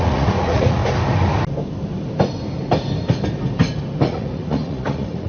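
Dhauli Express passenger train running along the line, heard from an open coach doorway: a steady rush of wheel and wind noise, then after a cut about a second in, the wheels clicking over rail joints about twice a second.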